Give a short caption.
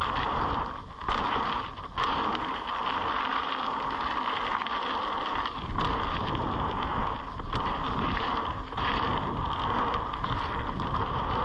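Mountain bike riding down a flow trail, heard from a camera on the bike or rider: steady rush of wind and rolling tyre noise, with occasional knocks as the bike goes over bumps.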